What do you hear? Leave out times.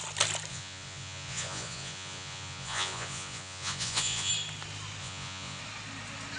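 Pond water splashing and sloshing as a person wades in and works their hands through it.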